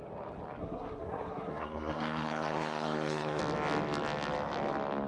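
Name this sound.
airplane engine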